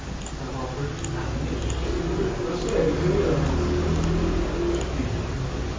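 Computer mouse clicking, about six single sharp clicks spaced a second or so apart as entries are chosen from drop-down menus, over a steady low background hum.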